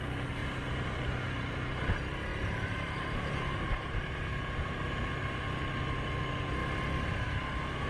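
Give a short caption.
Suzuki KingQuad 750 ATV's single-cylinder engine running steadily under way on a dirt trail, with scattered sharp knocks and rattles as the machine goes over bumps.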